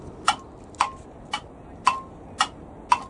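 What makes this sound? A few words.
clock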